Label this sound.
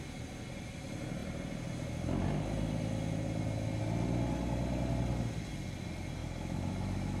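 boat engine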